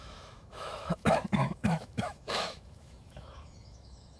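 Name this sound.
human breathing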